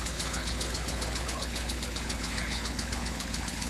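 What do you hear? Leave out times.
Mud truck's engine running steadily at low revs, with a fast even pulse, as the truck wades through deep swamp water.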